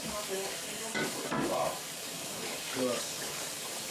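Dishes knocking together as they are handled at a kitchen counter: two sharp clinks close together a little over a second in, the second louder, over a steady background hiss.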